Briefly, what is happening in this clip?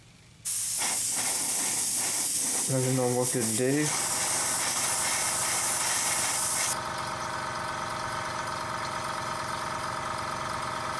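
Iwata Eclipse HP-CS airbrush with a 0.3 mm needle spraying acrylic paint.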